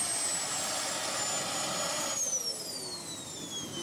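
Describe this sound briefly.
Kingtech K140 model jet turbine in an F1 Fortune RC jet running as it taxis, a high whine over a rushing jet noise.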